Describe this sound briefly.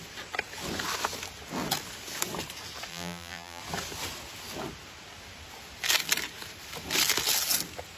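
Giant panda chewing and crunching bamboo.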